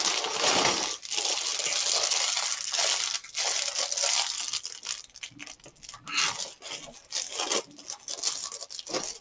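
Clear plastic bag of LEGO pieces crinkling as it is handled, dense at first and loudest about half a second in, then in shorter separate bursts.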